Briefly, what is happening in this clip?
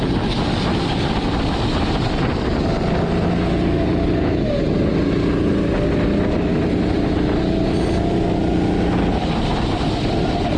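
Go-kart engine running hard from the driver's seat.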